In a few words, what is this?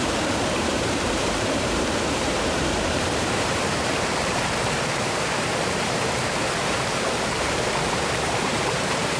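stream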